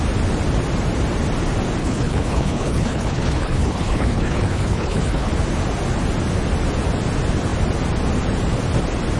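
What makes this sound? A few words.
waterfall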